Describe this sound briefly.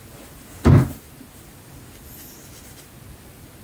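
Handling noise at a model-making workbench.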